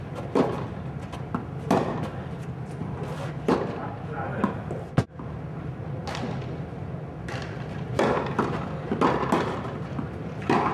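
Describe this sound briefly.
Tennis balls being struck with rackets and bouncing on the court in a rally.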